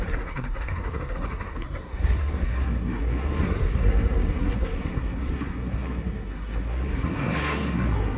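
Ford 6.9-litre IDI V8 diesel in a 1986 F-350 starting after the glow plugs have been cycled, then running. It comes on suddenly and runs louder from about two seconds in, with its pitch rising and falling a couple of times.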